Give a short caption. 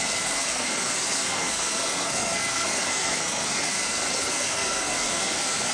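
Coast Guard HH-65A Dolphin helicopter running with its rotor turning: a steady rushing noise from its twin turboshaft engines and rotor, with a faint high whine.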